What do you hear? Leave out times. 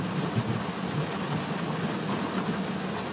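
Rain falling on a car's windshield and roof, heard from inside the car, over a steady low rumble.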